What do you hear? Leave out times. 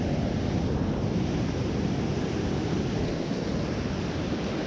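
Ocean surf washing in with wind buffeting the microphone.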